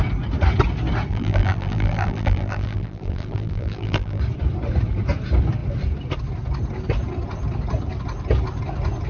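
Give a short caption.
Several vintage stationary engines running together: a jumble of irregular firing knocks over a steady low rumble.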